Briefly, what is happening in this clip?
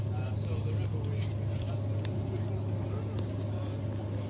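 Inside a moving passenger train carriage: the steady low hum and rumble of the train running.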